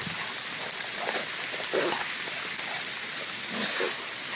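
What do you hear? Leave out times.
German Shorthaired Pointer eating snow: irregular crunching and crackling as it bites and laps up mouthfuls of snow, with a few louder crunches scattered through.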